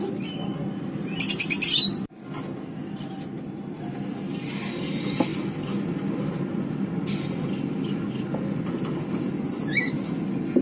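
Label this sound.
cockatiel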